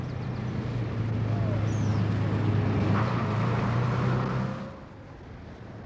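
A road vehicle's engine running with tyre hiss on a wet road, growing louder as it comes close, then cutting off sharply about five seconds in. Birds chirp faintly near the start.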